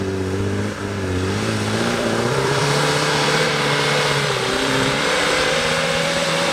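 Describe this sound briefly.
Off-road 4x4's engine revving.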